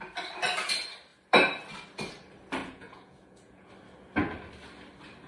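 Kitchenware being handled: a short rustle, then a sharp clattering knock about a second in, the loudest, followed by a couple of lighter knocks and another knock past halfway.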